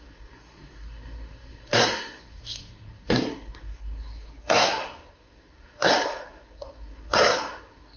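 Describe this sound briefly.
Hard plastic sport-stacking cups set down one at a time onto a stacking mat and onto each other.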